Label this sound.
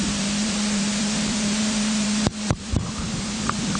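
background noise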